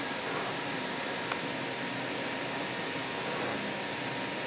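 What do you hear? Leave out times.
Steady hiss inside a Seattle Link light rail car as it runs, with a faint steady whine.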